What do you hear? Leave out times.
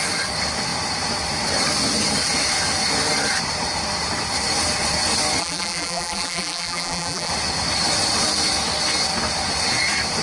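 Large vertical band saw ripping a wooden slab lengthwise.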